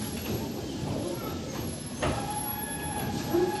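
A ride-on vehicle steered by a handle runs with a steady whine over a rumble, and there is a sharp knock about two seconds in.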